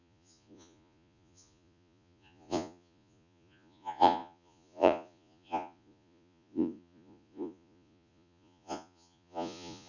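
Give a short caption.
A person biting and chewing dry edible clay close to the microphone.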